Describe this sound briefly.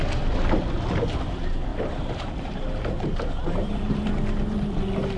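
Wind buffeting the microphone on an escort boat under way at sea, over the boat's engine and the slap and splash of water.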